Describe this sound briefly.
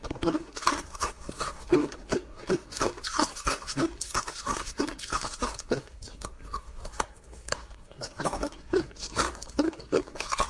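Hard ice cubes being bitten and chewed.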